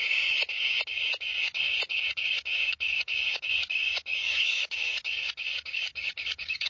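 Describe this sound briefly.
Kingfisher nestlings calling continuously.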